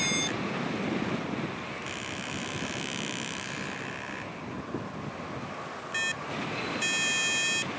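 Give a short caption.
Paragliding variometer beeping in runs of rapid beeps at a steady high pitch, each run opening with a rising chirp, the tone a vario gives while the glider is climbing in lift. Wind rushes on the microphone throughout.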